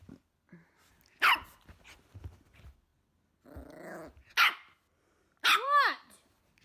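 Jack Russell x Maltese puppy barking frantically: three sharp, loud barks with a low growl just before the second, and a high yelping bark that rises and falls in pitch between the last two.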